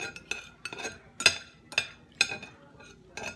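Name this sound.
cutlery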